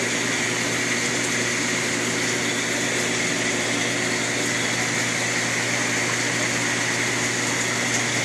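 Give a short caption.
Steady rush of running water with the low hum of pumps from a room of goldfish tank filtration, unbroken throughout.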